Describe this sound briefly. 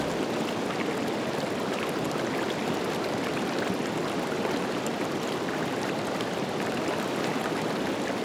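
Steady, gentle rushing of a partly frozen stream flowing between ice and snowbanks.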